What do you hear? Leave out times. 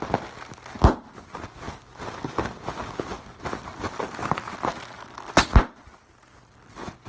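Plastic bubble wrap crinkling as it is squeezed and twisted in the hands, with sharp pops of bubbles bursting.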